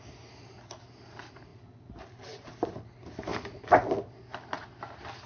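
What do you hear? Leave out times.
Glossy paper brochures and booklets rustling and sliding as they are handled, with a few sharper clacks.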